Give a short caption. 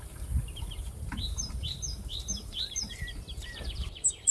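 Small birds chirping, with a few rapid trills. Scattered soft knocks and a low rumble come and go underneath.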